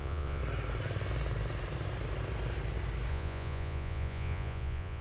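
Low, uneven rumble of wind buffeting the phone's microphone.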